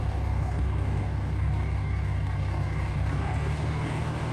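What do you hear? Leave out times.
Ram 3500 pickup with a Cummins diesel, carrying a truck camper, driving past on a wet gravel road: the engine runs steadily under the noise of tyres on gravel and water.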